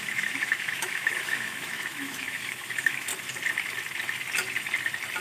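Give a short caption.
Chicken seekh kebabs shallow-frying in oil in a non-stick pan: a steady sizzle with fine crackling, and a few light clicks of metal tongs as the kebabs are turned.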